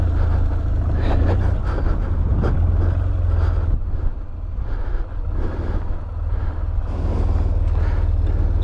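BMW R1200GS boxer-twin engine running under load, with heavy wind rumble on the helmet-mounted microphone as the motorcycle works through deep sand. The level dips and comes back a few times in the middle as the throttle is eased and opened again, with scattered knocks from the bike jolting in the ruts.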